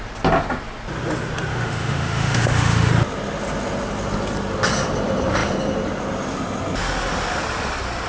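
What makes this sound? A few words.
pizza box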